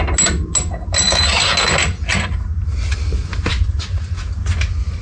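Small steel parts clinking and rattling: the primary clutch's center bolt and its washers being handled and fitted by hand. A few sharp ringing clinks at the start, a jingling rattle lasting about a second, then lighter taps.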